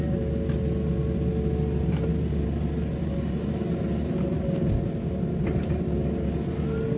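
Yanmar mini excavator's diesel engine running steadily while its hydraulic arm lifts a bucket of dirt over a dump truck and swings back, with a few faint clicks.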